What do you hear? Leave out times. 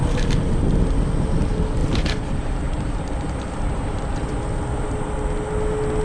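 Electric scooter in motion: a steady rumble of wind on the microphone and wheels on pavement, with a steady electric motor whine that drops out now and then. A few sharp knocks.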